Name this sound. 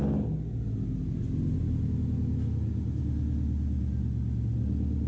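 car engine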